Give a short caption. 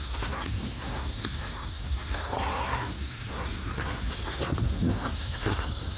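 Footsteps walking on a dirt farm track, an uneven run of soft steps, over a steady high-pitched insect chorus.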